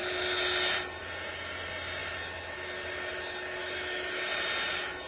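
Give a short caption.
Handheld heat gun running on a raised setting, a steady rush of hot blown air that swells and dips a couple of times as it is swept over wet epoxy resin to blend the colours.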